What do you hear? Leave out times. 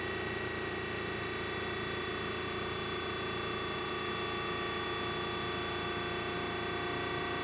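Klaus Multiparking G63 car stacker's electro-hydraulic drive running steadily as it lifts both parking platforms, a constant motor-and-pump hum with several fixed tones.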